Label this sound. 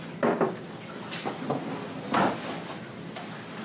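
knocks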